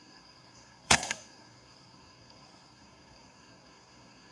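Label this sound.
air rifle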